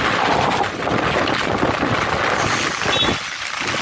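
Floodwater splashing and rushing, with wind buffeting the microphone. A brief high chirp comes about three seconds in.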